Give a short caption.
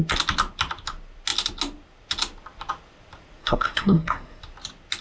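Typing on a computer keyboard: irregular runs of key clicks with short pauses between them.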